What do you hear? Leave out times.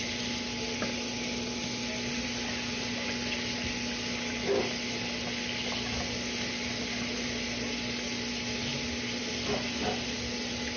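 Water running steadily from a tap into a sink, with a few light knocks.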